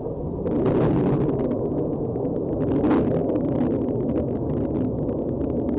Keeler, CA, USA - Airplanes flying over Owens Lake
Metabolic Studio Sonic Division Archives:
Airplanes flying over Owens Lake. First airplane you hear is flying very low to ground. Occasional traffic sound. Recorded with Zoom H4N
California, United States, 25 August, 11:00